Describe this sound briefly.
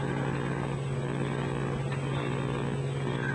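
A steady low mechanical hum.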